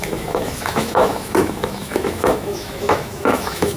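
Spoon stirring thick cake batter in a plastic tub, knocking and scraping against the sides in faint, irregular strokes about twice a second.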